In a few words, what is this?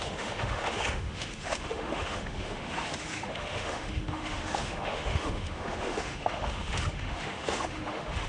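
wind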